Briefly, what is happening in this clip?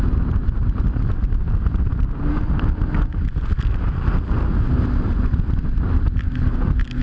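Jet ski running, heard as a loud, steady low rumble of wind and water noise on the microphone, with the engine's hum coming and going.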